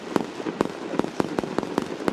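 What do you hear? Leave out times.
Mascletà firecrackers by Pirotecnia Hermanos Sirvent going off in a rapid, dense string of cracks.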